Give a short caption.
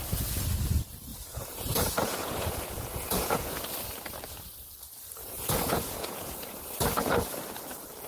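Bundles of harvested rice stalks beaten by hand against a slatted bamboo threshing rack to knock the grain off.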